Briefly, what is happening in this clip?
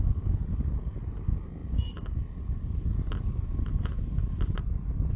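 Traffic and road noise from a moving vehicle with wind buffeting the microphone, a steady low rumble.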